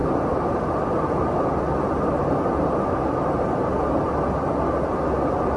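Steady rushing cabin noise inside a KC-135 Stratotanker in flight: engine and airflow noise heard through the fuselage, unchanging throughout.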